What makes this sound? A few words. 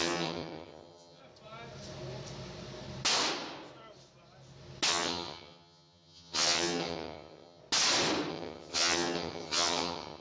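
rifle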